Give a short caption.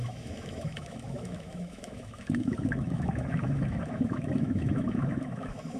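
Scuba diver breathing through a regulator, heard underwater.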